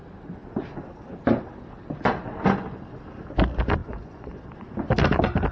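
Scattered knocks and clunks of kitchen handling as a camera is carried over and set down by the stove and a plate of breaded chicken is put down. A low thump comes about three and a half seconds in, and the loudest burst of quick knocks comes near the end.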